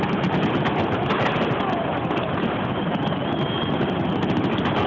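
Fireworks crackling, many sharp cracks over a steady, loud stadium crowd din, recorded through a small, low-quality microphone.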